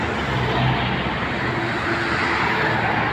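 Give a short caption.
Road traffic: a steady din of passing vehicles, with an engine hum and several slow swells as vehicles go by.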